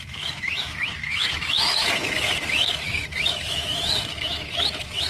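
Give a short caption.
Brushless electric motor of a DHK Crosse RC truck whining in bursts, its pitch rising and falling with the throttle, over the scrabble of tyres digging into loose dirt and gravel.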